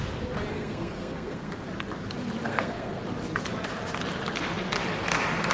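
Sports hall ambience: indistinct voices murmuring, with scattered, irregular sharp clicks of table tennis balls bouncing.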